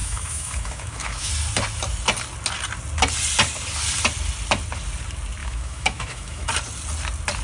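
Crabs sizzling in chili garlic sauce in a stainless steel wok as a spatula stirs them, with irregular clacks and scrapes of the spatula against the pan.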